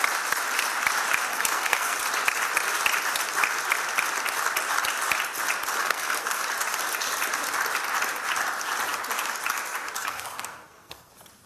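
Audience applauding, a dense steady clapping that dies away about ten and a half seconds in.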